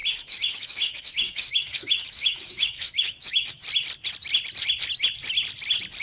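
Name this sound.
songbird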